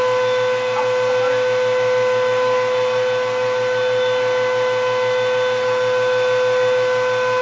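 Upright vacuum cleaner and hair dryer running together: a steady motor whine with a low, fast-pulsing hum under it, unchanging throughout.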